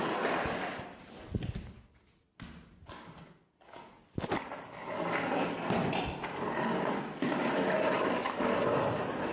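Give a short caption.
Skateboard wheels rolling over a tiled floor in two long runs, with a few sharp clacks of the board against the tiles.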